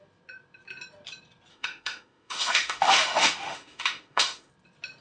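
Kitchen tongs clinking and scraping against a baking tray and plates as oven fries are served, with a longer scraping rasp in the middle and a few sharp clinks near the end.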